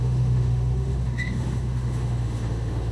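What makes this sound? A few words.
truck engine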